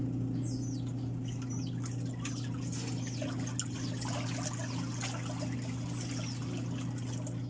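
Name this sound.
hum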